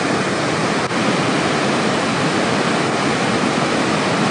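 Steady rushing of a mountain stream running over rocks and boulders.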